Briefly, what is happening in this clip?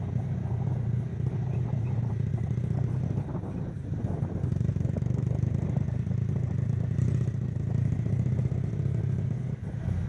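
Motorcycle engine running steadily while riding over a rough dirt and gravel road, with frequent knocks and rattles from the bumpy surface.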